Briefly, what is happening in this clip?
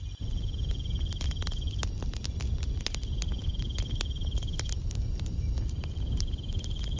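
Driftwood campfire crackling and popping.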